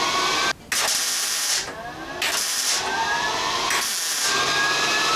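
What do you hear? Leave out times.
Handheld power grinder grinding steel sheet metal, trimming the ends of a grille shell's chin pieces.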